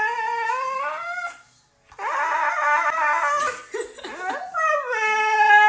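Siberian husky howling: a long, steady howl rises in pitch and breaks off about one and a half seconds in. After a brief pause comes a rougher, wavering stretch of yowling, then a howl that slides down in pitch and holds steady.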